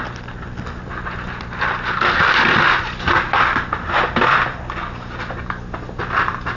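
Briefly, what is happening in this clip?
Puppies playing with toys and a blanket on a rug and wooden floor: faint, irregular rustling, scraping and clicking from paws, claws and toys being tugged and chewed, in short scattered bursts.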